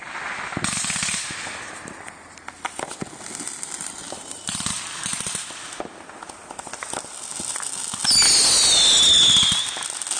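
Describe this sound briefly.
Fireworks going off in a series of bursts with crackling.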